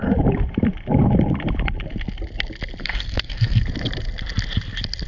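Underwater sound picked up by a diver's camera: low muffled water rumble and movement in the first second or so, then scattered sharp clicks and crackles.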